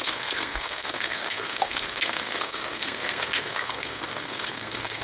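A thin waterfall spattering and dripping down a rock face: a steady hiss of falling water with scattered sharp drops striking rock.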